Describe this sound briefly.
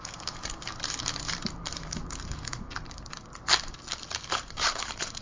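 Foil trading-card pack wrapper crinkling as hands handle it and tear it open, with several sharper crackles along the way.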